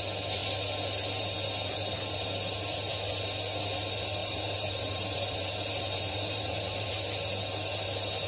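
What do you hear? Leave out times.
An air compressor motor spins up and runs steadily.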